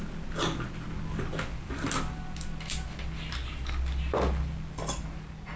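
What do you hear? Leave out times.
Scattered small clicks and taps of hand tool work: a multi-bit screwdriver set being handled and a small screwdriver turning the screws out of a plastic motorcycle handlebar on/off switch housing.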